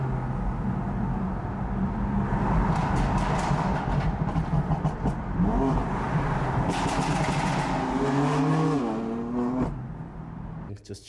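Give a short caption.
BMW's engine accelerating hard through the gears, heard from inside the cabin: the revs climb steeply, fall back sharply at each upshift and climb again, several times over.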